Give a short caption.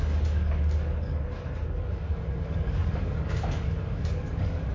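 Scania Citywide LF natural-gas city bus under way: a continuous low engine and driveline rumble with a steady faint whine on top. Scattered light rattling clicks come through throughout.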